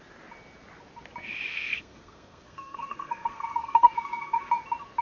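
A hunting dog's collar bell rings in a rapid, uneven jangle from about two and a half seconds in as the dog moves through the undergrowth, after a brief rustle of brush.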